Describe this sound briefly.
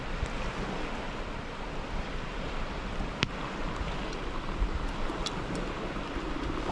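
Steady rushing of a swollen, flooded river.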